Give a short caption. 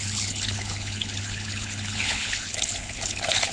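A thin stream of running water pouring onto a pebbly stone surface and splashing over hands that rub and rinse a plucked waterhen, with a few sharper splashes.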